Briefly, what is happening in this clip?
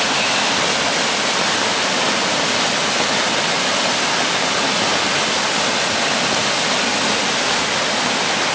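Storm-swollen creek in flood, fast, turbulent water rushing and churning past a concrete bridge wall as a steady, unbroken wash of noise. The flow is swollen by about 11 inches of rain in under a week.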